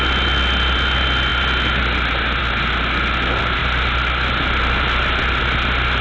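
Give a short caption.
Electric motor and rotor of a Multiplex Funcopter RC helicopter, heard from its onboard camera.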